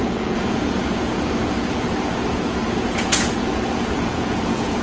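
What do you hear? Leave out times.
Heater running with a steady whirring noise and a low hum.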